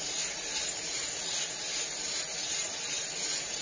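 Cormorant CR600 electric drum coffee roaster running shortly after the beans are charged, its fan and drum giving a steady airy hiss.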